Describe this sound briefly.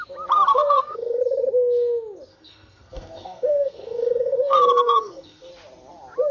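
Zebra dove (perkutut) singing loudly.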